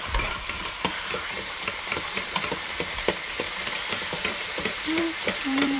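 Potato fries deep-frying in hot oil in a deep-fryer basket: a steady sizzle full of small crackling pops, with metal tongs stirring the fries. Near the end, a few short, steady low tones sound over the frying.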